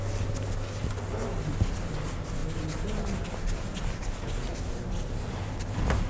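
Whiteboard eraser rubbing across a whiteboard in short, irregular wiping strokes, over a steady low hum.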